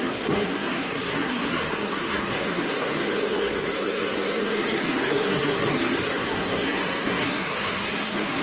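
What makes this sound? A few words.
vacuum cleaner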